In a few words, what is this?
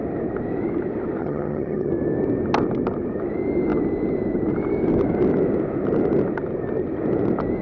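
wind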